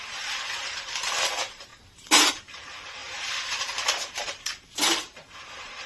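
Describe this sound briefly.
Soaked grains being rubbed and swished by hand in a plastic bowl of water, a steady wet rustling.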